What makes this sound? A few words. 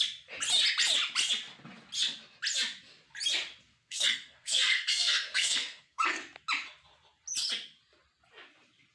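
monkey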